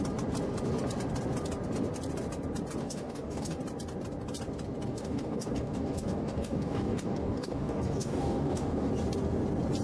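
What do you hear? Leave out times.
Diesel freight locomotives moving slowly past, a steady engine rumble with the wheels clicking repeatedly over rail joints and switch points.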